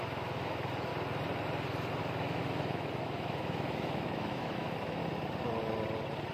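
Motorcycle engine running at a steady cruising pace, heard from the rider's seat, with a fast, even low pulse.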